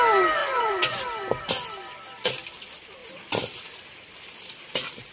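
A ladle scraping and knocking against a wok as dark-roasted corn kernels are stirred, with sharp knocks roughly every half second to second over a scratchy rustle. It opens with a loud ringing whose several tones fall in pitch over about two seconds.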